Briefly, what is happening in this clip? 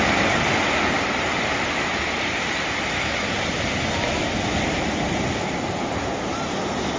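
Ocean surf: small waves breaking and washing up over the sand.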